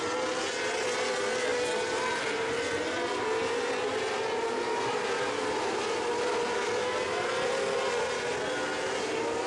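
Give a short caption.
Several mini sprint race car engines running hard together, their pitches rising and falling over one another as the cars lap the dirt oval.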